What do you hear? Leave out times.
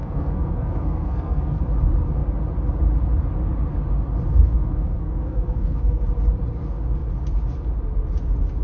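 Engine and tyre road rumble heard from inside a moving car's cabin.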